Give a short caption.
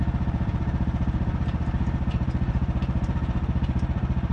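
Woodland Mills HM130max sawmill's gas engine running steadily, with a few sharp clanks.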